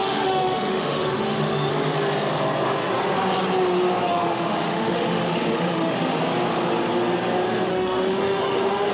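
Stock car engines running hard around a dirt track, several engine notes rising and falling as the cars rev through the corners.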